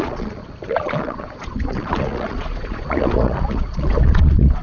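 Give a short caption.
Kayak paddle strokes: the blades dip and splash in the water on alternate sides, with water slapping the hull.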